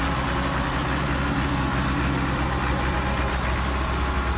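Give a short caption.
Allis-Chalmers 200 tractor engine running steadily.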